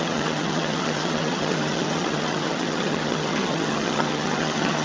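Steady rushing of a glacial meltwater stream, an even hiss that holds without rises or breaks.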